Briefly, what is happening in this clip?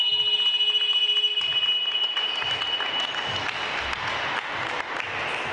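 Basketball being dribbled on a hard court, with players' and crowd voices.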